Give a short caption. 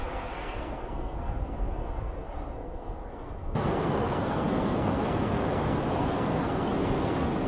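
Onboard sound of a jet-powered RC car at speed on a runway: a loud, steady rush of wind, tyres and engine, broken by abrupt cuts.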